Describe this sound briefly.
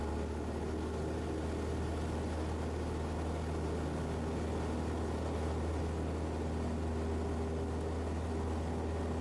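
Cessna 172's piston engine and propeller at takeoff power, a loud steady drone heard from inside the cabin through the takeoff roll and liftoff.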